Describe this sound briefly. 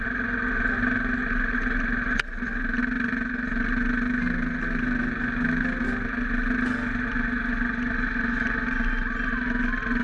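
Motorcycle engine running steadily under way while climbing a gravel track.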